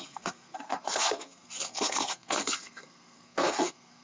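A cardboard trading-card box and its foil-wrapped pack being handled: a run of rustles, crinkles and small clicks, with a louder rustle about three and a half seconds in.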